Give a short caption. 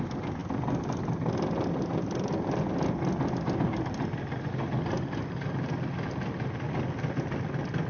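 A boat motor running steadily at idle.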